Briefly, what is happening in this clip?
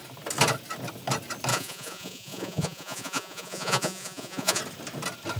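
Irregular scraping, rustling and sharp clicks of a wire being fed by hand through a rigging tube inside a jon boat's hull, with body movement on the deck.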